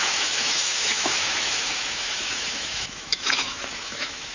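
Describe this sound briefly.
Spice paste frying in oil in a steel kadai, sizzling loudly just after a little water is added.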